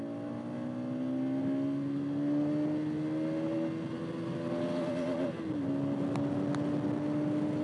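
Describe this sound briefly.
Single-cylinder engine of a Bajaj Pulsar NS200 motorcycle, heard from the rider's seat, pulling under throttle.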